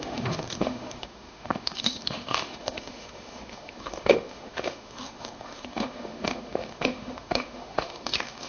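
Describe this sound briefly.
Close-miked biting and chewing of chocolate-coated snack cakes, with many sharp, irregular crackly clicks.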